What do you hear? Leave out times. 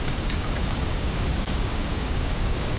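Computer keyboard keystrokes as a command line is typed: scattered, irregular clicks over a steady low background noise.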